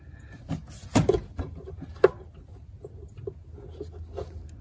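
Scattered light metal clicks and knocks from a 10 mm socket being worked on the heater control valve's fastening, the sharpest a single click about two seconds in.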